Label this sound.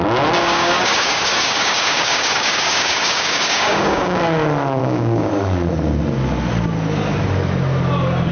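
car engine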